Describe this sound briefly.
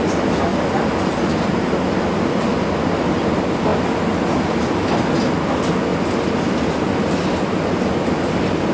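Steady hum and rumble inside an A32 light-rail tram as it stands with its onboard equipment running.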